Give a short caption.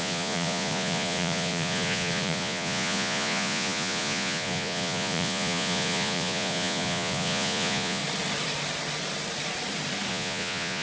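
A Viper rotary surface cleaner blasting hot pressurised water onto tile, a steady spray hiss over the hum of the pressure washer's engine, at an even level throughout.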